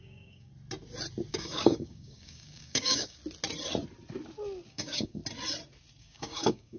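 Utensil scraping and knocking irregularly against a metal cooking pot, starting about half a second in.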